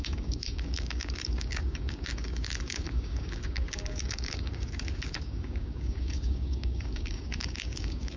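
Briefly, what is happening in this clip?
Eastern chipmunk gnawing open a peanut shell held in its paws.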